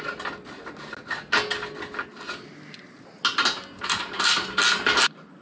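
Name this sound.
screwdriver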